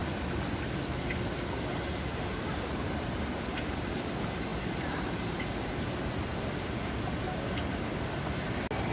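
Steady rush of water from a pond's waterfall and spray, with faint distant voices behind it. The sound breaks off abruptly near the end.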